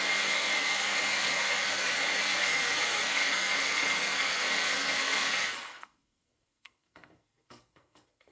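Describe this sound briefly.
Electric mini food chopper blending zucchini pesto. After several light plastic clicks and knocks.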